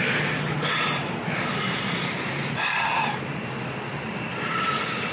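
A man breathing hard in about five sharp, noisy breaths, the loudest about two and a half seconds in, as he copes with the burn of a Caribbean Red chili pepper in his mouth.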